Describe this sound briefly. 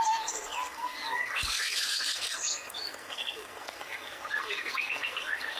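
White-browed scimitar babblers calling.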